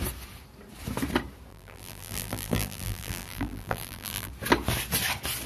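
A terry-cloth towel rustling, with a few light knocks, as it is wrapped around a lidded stainless-steel pot to keep the cooked barley steaming.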